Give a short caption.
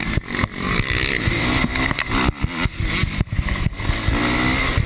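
Motocross bike engine heard close up from on board, revving up and falling back again and again as the rider accelerates and shifts round the dirt track. Rough wind noise and frequent short knocks run through it.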